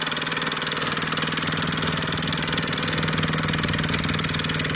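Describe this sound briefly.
Single-cylinder Kubota diesel engine of a two-wheel walking tractor running steadily with a fast, even firing beat, working under load as it pulls a trailer of rice sacks through mud.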